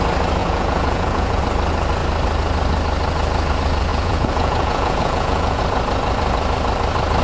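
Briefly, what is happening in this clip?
A heavy vehicle engine running steadily at a low, even speed.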